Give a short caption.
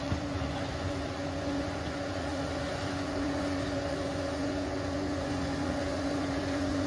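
Liebherr PR 746 crawler dozer's diesel engine running steadily under load.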